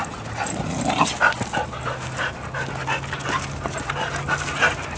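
Two pit bull mix dogs, a black pit bull–Rottweiler and a white pit bull–American bulldog puppy, panting and scuffling as they play tug-of-war over a rubber tire toy. A low steady tone runs from about half a second in until near the end.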